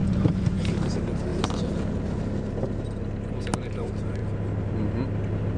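Jeep Cherokee XJ's 2.1-litre four-cylinder turbodiesel running at a steady engine speed, heard from inside the cabin, with a few sharp knocks about a half, one and a half and three and a half seconds in.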